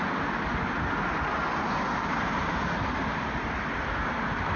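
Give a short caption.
Road traffic.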